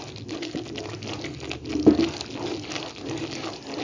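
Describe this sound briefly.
Thick reduced milk in the final stage of becoming khoya bubbling faintly in a karahi while a wooden spatula stirs and scrapes it, with a few light clicks now and then.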